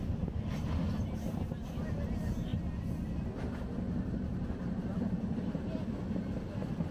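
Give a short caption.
Steady low rumble of a moving passenger train heard from inside a crowded carriage.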